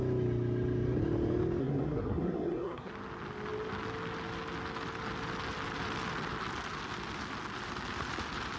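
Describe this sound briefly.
Side-by-side UTV driving on a paved road.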